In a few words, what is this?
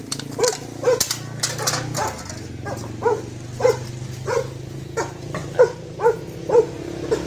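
dog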